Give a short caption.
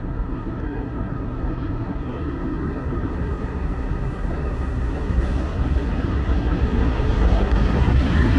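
VL10U electric locomotive, a Soviet-built DC mainline engine, passing.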